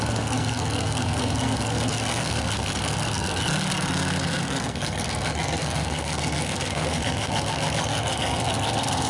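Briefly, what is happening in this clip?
V8 engine of a two-seat dragster idling steadily.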